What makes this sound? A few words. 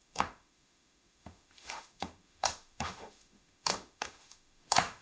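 slime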